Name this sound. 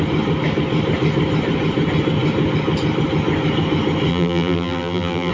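diesel locomotive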